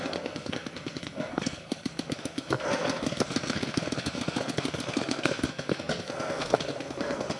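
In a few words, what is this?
paintball marker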